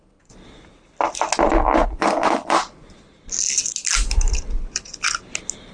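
Plastic wrapper and vent tape being peeled and torn off inkjet ink cartridges, in two bouts of rapid crackles, the first about a second in and the second about three and a half seconds in.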